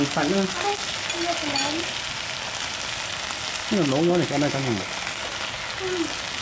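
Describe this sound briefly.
Beef slices, potato slices and green beans sizzling on a non-stick grill pan: a steady frying hiss.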